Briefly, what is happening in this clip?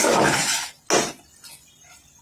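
A spatula scraping and knocking against a metal pan as chicken and vegetables are stirred, in irregular strokes.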